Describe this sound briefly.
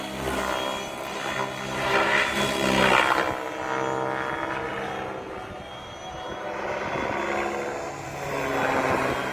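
Gaui X7 electric RC helicopter in flight.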